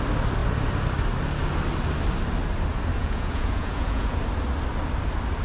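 Steady road noise of a motor vehicle: a low rumble with a hiss over it, holding even throughout.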